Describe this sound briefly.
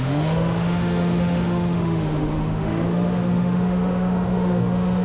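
Sea-Doo Explorer Pro jet ski engine revving up and down through tight donut turns, with the hiss of the jet spray.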